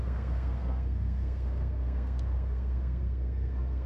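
Ferry's engine running with a steady low drone, over the rush of water along the hull and wind on the microphone.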